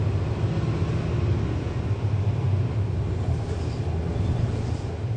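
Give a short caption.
Inside a NABI 40-SFW transit bus under way, its Cummins ISL9 straight-six diesel engine drones steadily.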